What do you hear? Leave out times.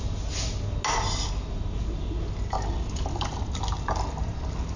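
A metal spoon clinking and scraping against a metal wok as cooked noodles are tipped out into a bowl. There are a few sharp clanks.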